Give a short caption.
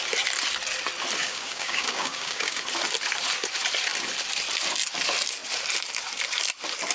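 Goats tearing and chewing jackfruit leaves close up: a continuous crackling rustle and crunch of leaves and stems.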